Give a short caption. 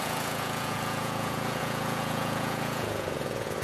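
Briggs & Stratton small engine on a Craftsman tiller, running steadily on its replacement carburetor.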